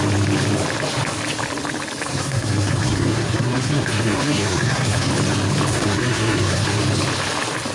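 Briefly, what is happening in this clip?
Coconut-milk fish curry bubbling at a steady boil in a pan, a continuous popping and bubbling, over a steady low hum.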